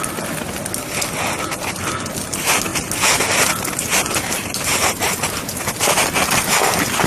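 Footsteps crunching in packed snow, an irregular series of crunches that grows louder and closer together in the last couple of seconds.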